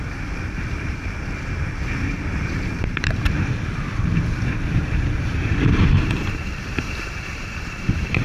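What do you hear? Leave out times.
Water rushing and hissing past a Prindle 18.2 catamaran's hull under sail, with wind buffeting the microphone.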